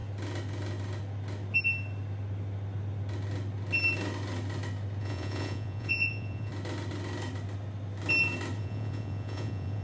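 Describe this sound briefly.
OTIS passenger elevator car travelling upward with a steady hum.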